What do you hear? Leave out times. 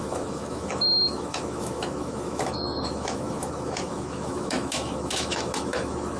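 Irregular light clicks and taps of test leads and wiring being handled in an electrical panel.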